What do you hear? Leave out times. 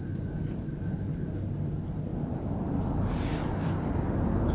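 A steady, high-pitched insect trill that pulses rapidly and runs on without a break, over a low background rumble. A few faint clicks come through it, the sound of kittens crunching dry kibble from a tray.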